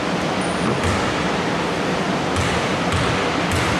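Steady hiss of the hall's background noise, with a few dull thuds of a basketball bounced on the wooden court, the last three about half a second apart, as a player readies a free throw.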